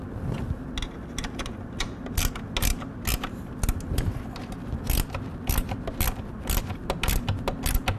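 13 mm ratcheting wrench running a nut down onto a stud: a run of irregular sharp metal clicks and clinks as the wrench is worked and set back on the nut.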